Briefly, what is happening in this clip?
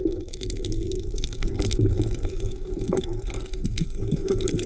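Muffled underwater sound recorded by a camera held under the sea: a steady low wash of water against the camera housing, with scattered clicks and knocks.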